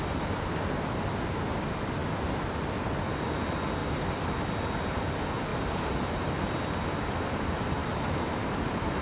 Kadaň, Czech Republic - Nástup mine - Grinding plant
Where the raw coal lumps are ground to a uniform 6cm size before being stored or transported by rail to the power station. We were told that much of the coal produced here is of high quality and is exported.